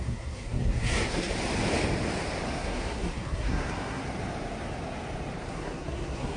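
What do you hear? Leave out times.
Ocean surf: waves breaking and washing up the beach.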